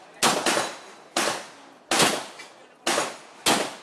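A string of gunshots, about five, spaced roughly a second apart, each cracking sharply and dying away in a short echo.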